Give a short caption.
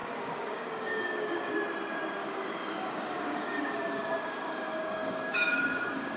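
Alstom Citadis 305 steel-wheeled trams passing on street track: electric drive whining.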